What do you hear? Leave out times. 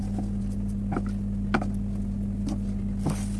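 Scattered soft clicks and light taps of a wooden spoon against a pot while cooked stew is spooned out onto a plate, over a steady low hum.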